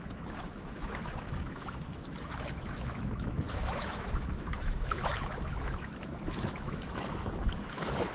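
Wind gusting on the microphone over small waves lapping at a pebble lakeshore.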